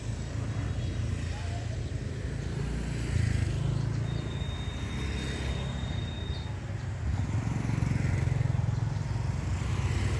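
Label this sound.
motorcycle traffic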